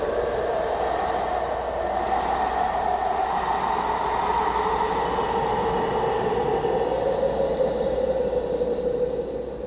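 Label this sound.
ambient drone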